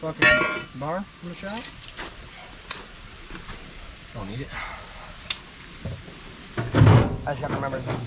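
Indistinct men's voices in short snatches, loudest about seven seconds in, with a few light metallic clicks and clinks between them from hand work on the fence.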